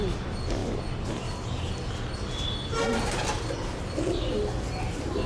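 Racing pigeons cooing in a loft, with wings flapping as a pigeon is taken by hand from its cage, and a few brief high chirps.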